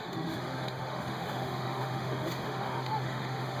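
An engine running steadily with an even low hum, over open-air background noise.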